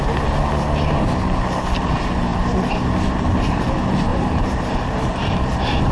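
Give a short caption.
Wind and road rumble on a chest-mounted camera while cycling.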